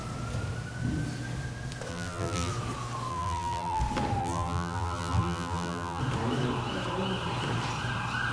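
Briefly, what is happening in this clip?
Emergency vehicle siren.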